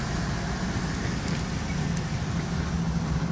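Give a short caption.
Volkswagen Beetle's air-cooled 1600 flat-four engine running as the car drives, heard from inside the cabin, its pitch rising and falling several times, over a steady hiss of tyres on wet pavement.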